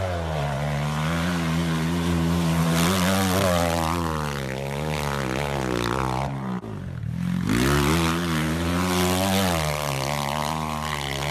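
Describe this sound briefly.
Pit bike engine revving up and down over and over as the bike is ridden hard along a snowy trail, with a steady low drone underneath.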